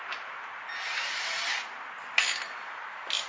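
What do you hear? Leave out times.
Small clicks and rattles of a Milwaukee M12 cordless drill being handled as a bit is fitted in its chuck.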